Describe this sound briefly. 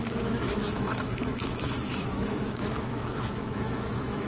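Honeybees buzzing at a hive entrance as they fly in and out, a faint steady hum with a few faint brief ticks.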